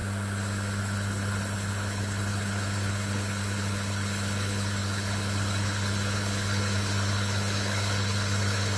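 Steady low electrical hum with a faint high whine over hiss, as from an induction hob running under a stainless steel tray.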